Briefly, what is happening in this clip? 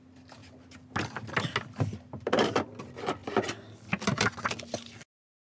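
Sheets of card stock being handled on a craft cutting mat: paper rustling, sliding and scraping, with small taps and clicks, in several bursts.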